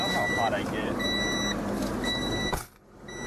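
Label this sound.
car chime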